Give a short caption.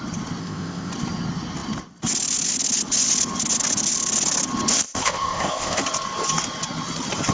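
Metalworking power tools on steel in several short cuts, one after another.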